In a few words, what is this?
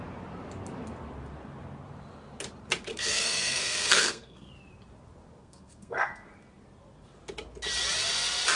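cordless drill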